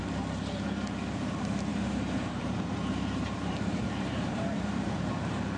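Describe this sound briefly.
Steady low mechanical hum of a running chairlift's drive machinery, holding one pitch throughout.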